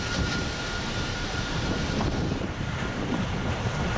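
Wind rumbling across the microphone over choppy sea water washing along a small open boat, with a thin steady high tone running through.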